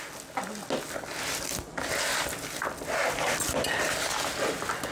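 Hands squishing and kneading meatloaf mixture in a plastic bowl, a wet, mushy sound broken by a few sharp knocks against the bowl, the clearest about a second in, near two seconds and near four seconds.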